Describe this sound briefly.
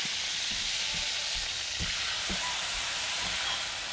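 Hot oil sizzling in a wok as whole spices fry, stirred with a metal spatula with a few light scrapes and taps.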